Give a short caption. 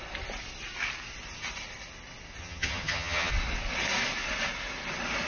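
Several Weco 'Tolle Biene' spinning bee fireworks fizzing as they spin on the ground.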